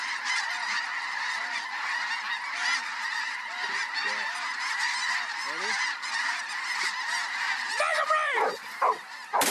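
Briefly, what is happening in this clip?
A huge flock of snow geese calling overhead: a dense, continuous clamour of high honking yelps.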